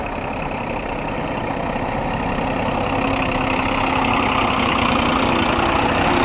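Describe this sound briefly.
Fire engine's diesel engine running steadily.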